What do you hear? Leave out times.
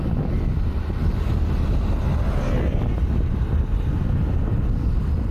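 Steady low wind rumble buffeting the microphone, over the road and engine noise of the moving vehicle it rides on.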